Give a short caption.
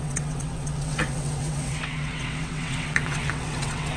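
Small metal parts being handled by hand: scattered clicks, taps and clinks, with a few scraping stretches, as an aluminium tool-height-setter block and a steel shank are fitted together. A steady low hum runs underneath.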